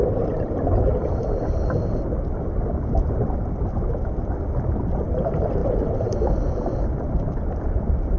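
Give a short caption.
Underwater ambience.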